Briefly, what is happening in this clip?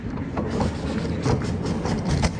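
Great Coasters International wooden roller coaster train rolling slowly along the brake run into the station: a steady low rumble of wheels on the wooden track, with frequent irregular clacks and knocks.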